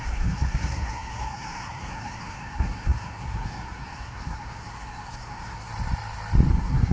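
Tractor engine running steadily at a distance while it works a dry field. Low rumbling gusts of wind buffet the microphone a few times, the strongest near the end.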